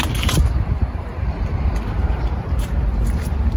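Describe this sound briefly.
A steady low outdoor rumble.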